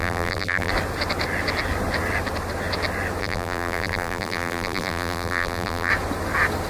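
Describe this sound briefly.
A flock of ducks quacking.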